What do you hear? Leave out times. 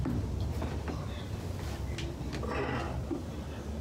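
Swivel office chair turning with a person on it, nearly quiet: a few faint clicks and knocks.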